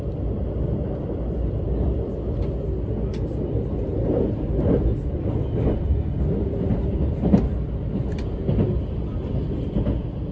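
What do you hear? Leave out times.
Rail joint clatter heard inside a JR 651 series Green car: the wheels click over the rail joints at irregular intervals over a steady running rumble.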